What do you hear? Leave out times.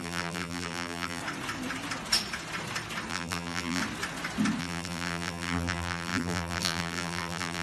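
Automatic compressor-shell welding machine running: a steady, fast mechanical chatter over a low hum, with several sharp clanks as its fixtures move and clamp the steel compressor shell.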